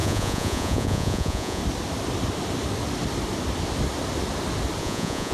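Ocean surf breaking and washing in white foam over a rocky reef against a seawall, a steady rush. Wind buffets the microphone in uneven low rumbles.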